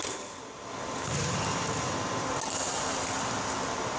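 Two crisp badminton racket strikes on a shuttlecock, about two and a half seconds apart, in a rally across the net.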